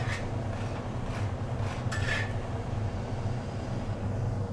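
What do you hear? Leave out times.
Steady rumble of a gas stove burner under an iron tawa.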